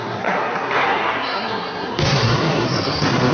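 Volleyball being served and played in an echoing sports hall: four sharp hits about a second apart, with brief high sneaker squeaks on the court floor between them.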